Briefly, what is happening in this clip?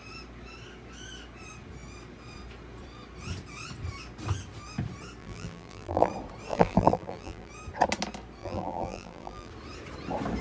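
Budgerigar chirping and chattering in short, repeated high notes.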